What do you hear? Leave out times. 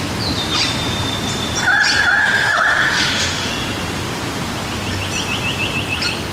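Several wild birds calling over a faint steady outdoor hiss: repeated short sharp chirps, a few fast trills, and a long steady whistle.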